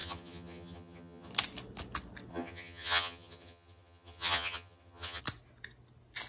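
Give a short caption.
Hands opening a Triple Power Push Pop candy.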